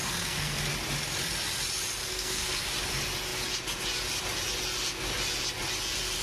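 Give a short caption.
Belt-driven wood lathe running while a hand chisel cuts a spinning wooden cricket bat handle: a steady hiss and scrape of wood being turned over the machine's hum.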